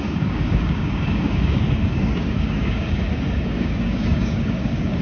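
Passenger coaches of a steam-hauled heritage train rolling past close by: a steady low rumble of wheels on the rails.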